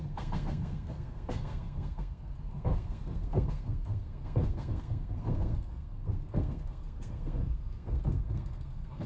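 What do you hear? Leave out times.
Ukrainian Railways sleeper coach running on the line: a steady low rumble with the clickety-clack of wheels over rail joints.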